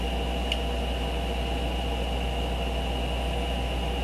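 Steady background hum and hiss with a faint high whine, the constant noise floor of the recording, and one faint tick a little under a second in.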